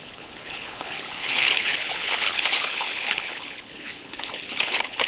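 Water splashing and sloshing, loudest for a couple of seconds starting about one and a half seconds in, with scattered small clicks.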